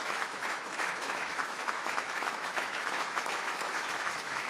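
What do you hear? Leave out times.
Audience applauding.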